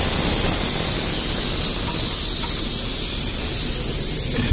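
Steady hiss of pressurised test gas venting from a car A/C system through the service hose, easing slightly toward the end, as the pressure-test charge is let out before vacuuming.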